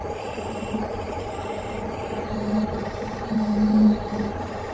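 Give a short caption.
Turning chisel cutting a spinning wooden blank on an electric wood lathe: a steady rasping scrape over the motor's hum.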